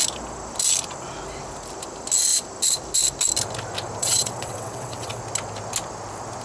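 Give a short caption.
Hand socket ratchet clicking in short bursts of strokes while backing spark plugs out of a Chevy 305 V8 marine engine.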